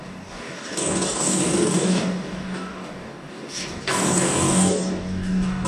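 Power hammer drill running in bursts, drilling into a concrete wall. There is a burst of about a second a little over half a second in, and a longer one from about three and a half seconds in.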